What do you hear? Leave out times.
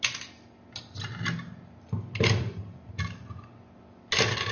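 An irregular run of about eight sharp clacks and knocks, like things handled on a hard workbench.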